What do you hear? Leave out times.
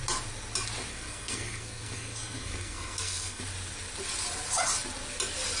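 Mutton, onions and spice paste sizzling as they are fried down in a metal kadai, stirred with a spatula that scrapes and knocks against the pan repeatedly.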